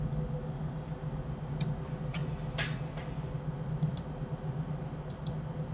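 Computer mouse clicks: about seven short clicks starting about one and a half seconds in, some in quick pairs, over a steady low hum.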